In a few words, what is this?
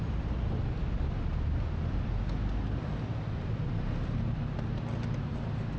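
traffic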